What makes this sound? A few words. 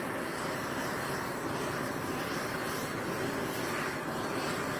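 gas torch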